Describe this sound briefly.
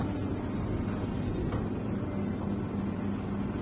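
XCMG XE215C hydraulic excavator's diesel engine running at a steady working speed, a constant low hum, as the machine swings its boom and bucket.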